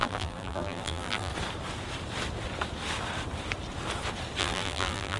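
Cot rods being slid into the fabric straps of a carry bag: soft rustling of fabric with a few light knocks of the rods, over low wind rumble on the microphone.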